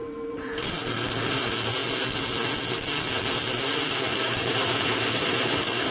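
MIG welding with a Lincoln Electric Power MIG welder: the arc crackles steadily for about six seconds, starting about half a second in and cutting off sharply near the end.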